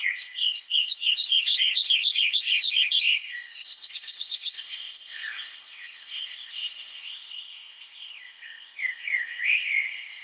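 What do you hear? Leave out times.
Songbirds chirping and trilling in quick short phrases, with brief pauses between them.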